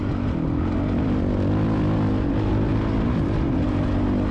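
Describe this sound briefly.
Honda CRF450RL's single-cylinder four-stroke engine under way on a dirt trail, its pitch rising and falling with the throttle.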